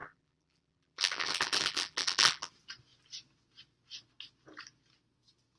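A deck of tarot cards being shuffled and handled: a soft knock, then a dense flurry of card flicks lasting about a second and a half, followed by scattered light taps.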